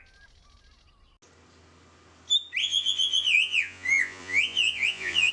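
Male cucak ijo (green leafbird) singing loud, clear whistled phrases of quick notes slurring up and down, starting about two seconds in, after a few faint chirps.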